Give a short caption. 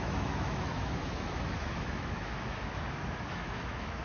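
City street traffic.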